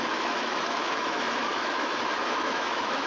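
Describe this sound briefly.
A steady, unchanging hiss with a faint steady hum in it and no other sound.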